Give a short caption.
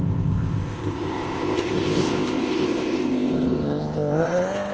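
Mercedes C63 AMG Black Series's V8 through a decatted iPE exhaust, revving hard with its note wavering up and down.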